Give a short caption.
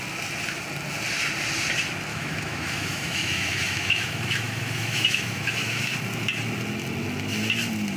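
Mie goreng stir-frying in a wok: steady sizzling, with a metal spatula scraping and clinking against the pan.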